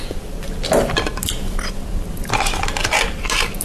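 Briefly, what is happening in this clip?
A person eating marinated raw blue crab: crunching and biting through shell and legs, and chewing, with sharp cracks and clicks throughout.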